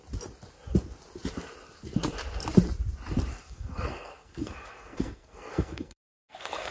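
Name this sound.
footsteps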